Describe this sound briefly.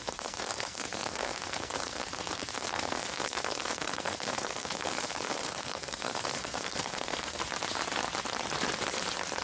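Steady rain falling on open water: a dense, even patter of many small drops hitting the surface.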